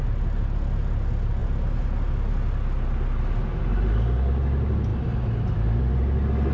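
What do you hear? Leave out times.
Caterpillar C15 diesel of a Kenworth T800 tractor working under a heavy lowboy load, heard from inside the cab: a steady low rumble.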